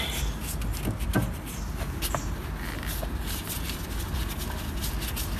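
Light, irregular clicks and scrapes of a T30 Torx key working the brake disc retaining screw on a VW Polo's front hub, over a steady low rumble.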